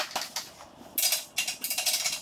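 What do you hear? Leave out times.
Metal hand tools clinking and clattering in short, irregular bursts as they are gathered and handled, with a few knocks and scuffs in between.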